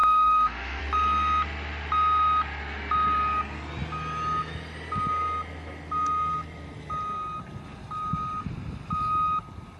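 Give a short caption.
Caterpillar wheel loader's diesel engine running as it pushes earth.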